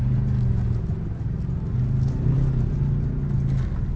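GMC Sierra AT4X's 6.2-litre V8 running at low revs as the truck crawls down a rocky ledge, its pitch rising and falling slightly with the throttle.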